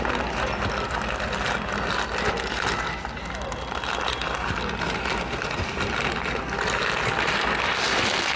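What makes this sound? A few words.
paper wrapper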